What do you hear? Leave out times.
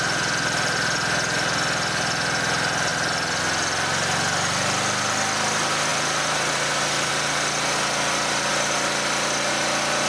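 Portable generator's small engine, run on hydrogen gas with its exhaust recirculated, running with a steady drone.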